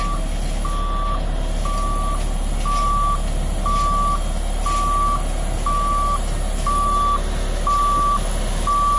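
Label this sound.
road roller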